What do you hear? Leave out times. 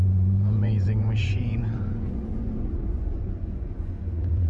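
The freshly rebuilt engine of a 1993 BMW E34 wagon, heard from inside the cabin, pulling away on its first test drive. Its pitch climbs in three pulls.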